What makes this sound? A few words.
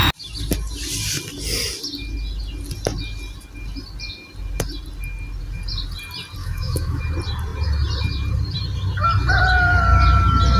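birds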